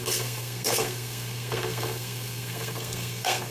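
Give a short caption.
A steel spatula stirring and turning water spinach with ground pork in a hot non-stick wok, the greens sizzling, with irregular sharp scrapes and knocks of the spatula against the pan.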